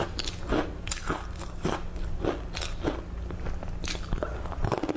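Close-miked crunching bites and chewing of a crisp fried dough twist, with sharp irregular crackles about once or twice a second.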